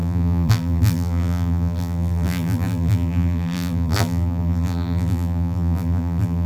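A paper greeting card being handled while it is read: scattered light clicks and rustles over a steady low hum.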